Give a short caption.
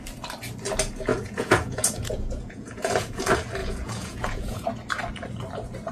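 Dog eating dry kibble from a stainless-steel bowl: irregular crunching and clicking, with many small sharp cracks close together.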